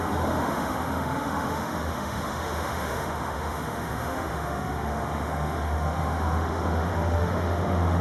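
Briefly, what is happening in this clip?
Road traffic with a motor vehicle engine running close by.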